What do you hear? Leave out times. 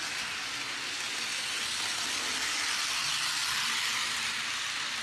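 HO scale model train pulling a string of freight cars around a loop of track, a steady rattling whir of metal wheels on the rails and its small electric motor.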